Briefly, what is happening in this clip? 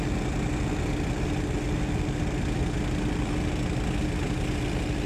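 LiuGong 924E crawler excavator's diesel engine running steadily as the machine works, with a constant hum.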